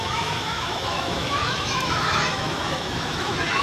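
Children's voices and people talking at a busy children's ride, over a steady background hubbub.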